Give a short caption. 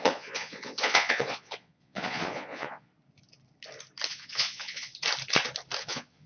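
Trading-card packs being torn open by hand, their wrappers tearing and crinkling in a long run of irregular crackling rustles.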